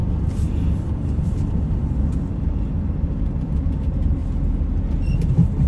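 Steady low rumble of a vehicle's engine and tyres on the road, heard from inside the cab while driving.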